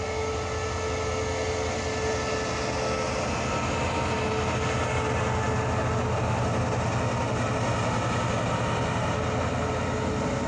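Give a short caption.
CRRC Qishuyan (QSY) diesel-electric locomotive pulling away from a stop and passing close by, its engine running steadily.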